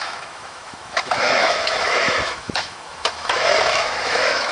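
Skateboard wheels rolling on a concrete mini ramp, the rolling noise swelling and fading as the rider goes up and down, with several sharp clacks of the board striking the ramp, two of them loudest, a little past one second and about three and a half seconds in.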